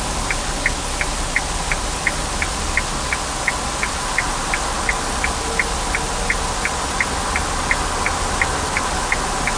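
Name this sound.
turn signal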